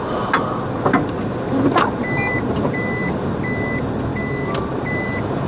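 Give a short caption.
A few clicks and knocks.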